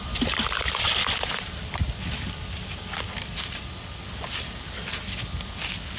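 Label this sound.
splash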